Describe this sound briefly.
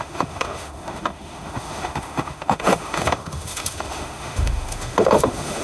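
Plastic clunks and clicks of a child car seat being unfastened and handled in a car's back seat, in three clusters of knocks.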